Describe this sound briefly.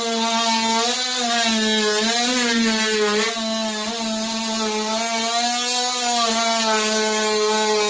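Hand-held power tool buzzing steadily as it cuts into door-frame trim, its pitch wavering slightly as the load changes.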